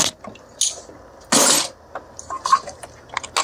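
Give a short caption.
Socket wrench work undoing two 12 mm bolts on an engine's harness bracket: scattered metal clicks and clinks of tool and bolts, with a few longer rattling spells.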